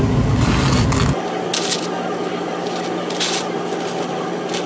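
Metal kitchen tongs clicking and scraping against a stainless mesh strainer as fried bread pies are lifted out and set down on paper, a few short light clicks spaced over several seconds. A low rumble stops about a second in, leaving a steady low hum under the clicks.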